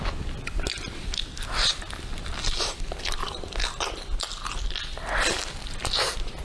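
Close-up eating sounds of a crisp golden flatbread being torn by hand and chewed: a steady run of small crackles and crunches.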